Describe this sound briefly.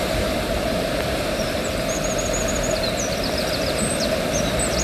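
Steady rushing of a fast-flowing river.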